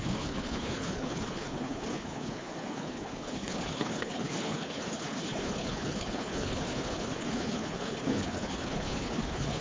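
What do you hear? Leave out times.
Steak cooking over an open campfire: a steady hiss with a few faint pops.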